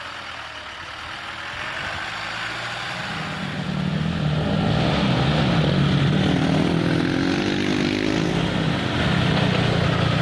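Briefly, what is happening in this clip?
Land Rover Defender 110's Td5 five-cylinder turbodiesel revving and labouring as the truck crawls through deep clay ruts, rising and falling with the throttle.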